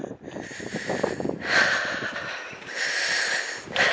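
A person's breathing close to the microphone: two long breathy exhalations in the second half, after a few faint steps on a gravel farm track in the first second or so.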